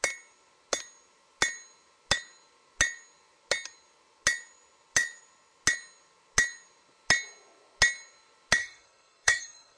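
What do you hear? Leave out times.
Hand hammer striking red-hot leaf-spring steel on an anvil, forging a shamshir blade.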